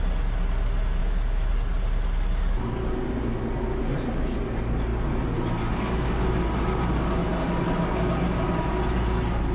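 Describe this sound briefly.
New Holland tractor engine running steadily, heard from inside the cab while pulling hay equipment in the field.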